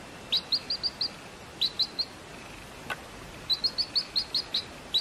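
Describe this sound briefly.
Baby chick peeping: short, high, downward-slurred cheeps in quick runs of several at a time, repeated all the way through. A faint steady hiss behind them cuts out and back in abruptly.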